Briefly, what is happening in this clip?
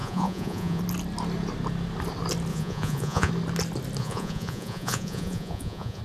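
Chewing and mouth sounds of a person eating rice, with scattered light clicks of a spoon against a plastic takeaway tray, over a low steady hum.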